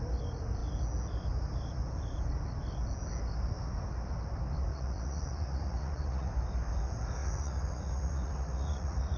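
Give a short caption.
Grass insects chirping: a steady high, shrill trill, with another insect calling now and then in short runs of quick pulses.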